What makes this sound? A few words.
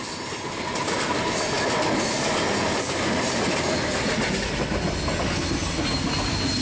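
freight train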